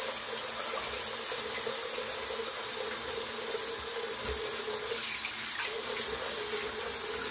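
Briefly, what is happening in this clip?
Bathroom sink tap running steadily into the basin as a freshly shaved face is rinsed by hand. A brief spurt comes first.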